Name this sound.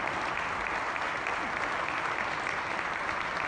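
applause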